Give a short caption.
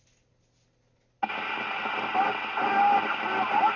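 K-PO DX 5000 CB radio receiving voice transmissions on channel 28 FM: thin, hissy speech from its speaker.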